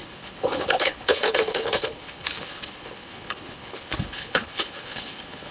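Hand tools and a soldering iron being handled on a workbench. There is a burst of rattling and clicking for about a second and a half, then scattered clicks and a dull thump about four seconds in.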